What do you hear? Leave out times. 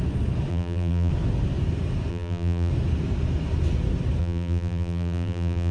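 Inside a New Flyer D35LFR diesel city bus on the move: steady low engine and road rumble.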